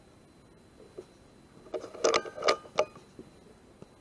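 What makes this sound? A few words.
air rifle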